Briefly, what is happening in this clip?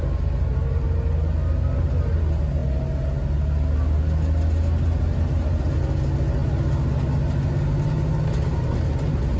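Volvo B7TL double-decker bus's engine running under way, heard inside the upper deck as a heavy low drone whose note steps up and down several times as the bus pulls away and changes gear.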